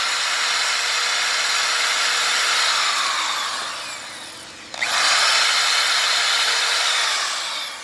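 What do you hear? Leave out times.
Corded electric drill boring pop-rivet holes through aluminium angle and plastic sheeting: two runs.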